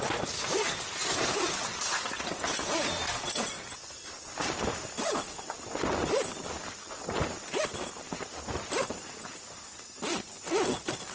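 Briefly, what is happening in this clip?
Heavy black awning wall fabric rustling and flapping as panels are shaken out and hung, in irregular swishes and snaps of the cloth.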